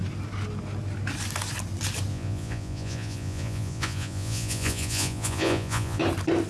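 Paper inserts and a thin plastic CD inner sleeve rustling and crinkling as they are handled and drawn out of a cardboard mini-LP sleeve, with three louder crinkles near the end. A low steady hum runs underneath.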